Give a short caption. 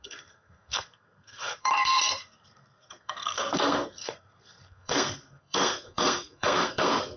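A steel hammer driving nails through a plywood sheet into a wooden batten on a concrete floor.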